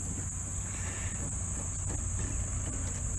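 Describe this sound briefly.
Steady high chirring of crickets over a low background rumble, with a few faint light ticks as a screw is turned in by hand with a screwdriver into a lock on the RV's baggage door.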